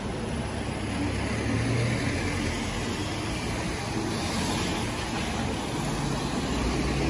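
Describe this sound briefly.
Street traffic.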